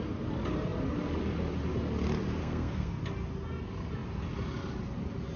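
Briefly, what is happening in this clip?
Busy street traffic: motor vehicle engines running close by, with people's voices mixed in.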